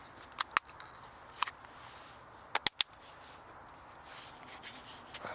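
Plastic weatherproof cord connector housing being snapped shut around a plug connection: a handful of sharp plastic clicks, the last few in quick succession.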